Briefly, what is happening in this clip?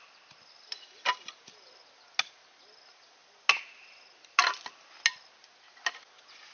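Bamboo being chopped with a blade.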